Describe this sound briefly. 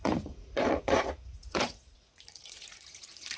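A series of clunks and knocks as heavy rusty iron parts are set down into a plastic tub.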